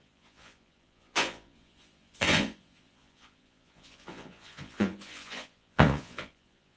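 Cookware clattering on a stovetop: two sharp clanks about a second apart, then a louder one a few seconds later, as pots, lids and utensils are handled and set down.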